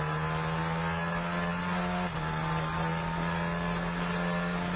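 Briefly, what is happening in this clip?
Sport-bike engine at full throttle near top speed, with wind rush.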